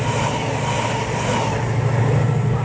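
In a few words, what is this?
train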